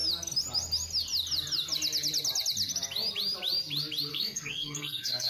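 Domestic canary singing continuously: runs of quick repeated chirps and trills, each run on a different note, changing every second or so.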